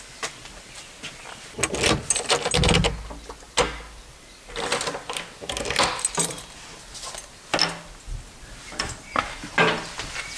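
A bunch of keys jangling and a key clicking in the lock of a wooden front door as it is unlocked and opened, in several separate bursts of rattling and sharp clicks.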